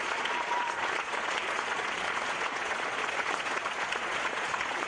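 Theatre audience and cast applauding steadily, a dense patter of many hands, with a short high call from someone in the crowd near the start.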